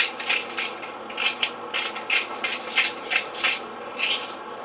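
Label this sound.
salt grinder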